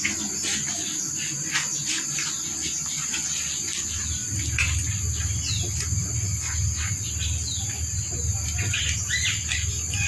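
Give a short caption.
Outdoor ambience: many short bird chirps over a steady high-pitched insect drone, with scattered sharp clicks.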